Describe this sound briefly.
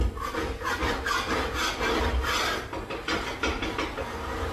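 Paint scraper pushed over a wooden door panel in repeated short, uneven strokes, scraping off paint softened by chemical paint stripper.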